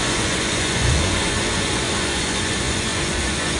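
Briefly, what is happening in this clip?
High-temperature steam vapour hissing steadily from a cleaning wand inside an oak wine barrel.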